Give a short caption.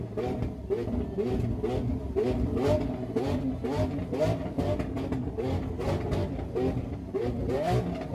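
Lamborghini Aventador's V12 running at a standstill, its exhaust note rising in short revs again and again, with a crowd chattering.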